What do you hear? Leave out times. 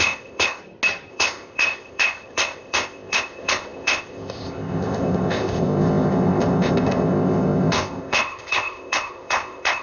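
Hand hammer striking red-hot 80CrV2 knife steel on a 66 lb cast steel anvil, drawing out the blade.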